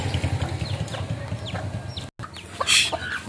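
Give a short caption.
An engine passes.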